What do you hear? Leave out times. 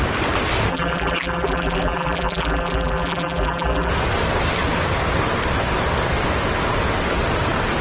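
Steady rushing of flowing stream water, with a few faint clicks and rustles from a nylon cast net being handled.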